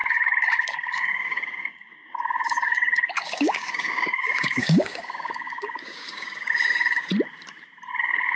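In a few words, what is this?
frog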